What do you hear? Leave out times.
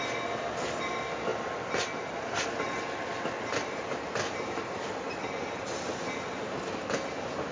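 Amtrak passenger cars rolling past with wheels clicking over rail joints. A locomotive air horn sounds two chord blasts.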